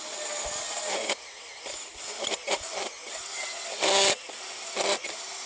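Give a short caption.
Ryobi cordless compact band saw cutting through a metal bimini top tube, with several sharp, louder spikes in the cut where the saw is being bent while it cuts.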